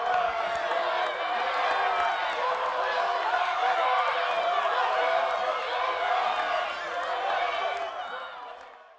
Speech > Conversation / Crowd
Group of people (bit more than 20) yelling and screaming at an fight (acting, of course). Gear: Zoom H4n Built in XY Mics